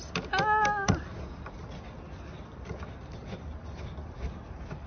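Manual screwdriver driving a screw into a plastic RV compartment lock handle: one sharp click about a second in, then faint scattered ticks over a steady low rumble. A short hum from her voice comes just before the click.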